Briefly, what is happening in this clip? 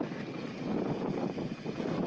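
Mountain bike descending a dirt and rocky trail: a steady rush of tyres on loose ground and wind on the microphone, broken by many sharp knocks and rattles as the bike goes over rocks and bumps.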